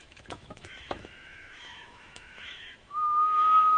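Crows cawing several times in a row. Near the end, a loud whistle on one steady note lasts about a second, with a few light knocks earlier.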